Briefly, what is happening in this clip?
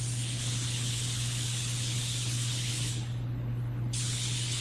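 Compressed-air paint spray gun hissing as it lays a primer coat on a tractor hood.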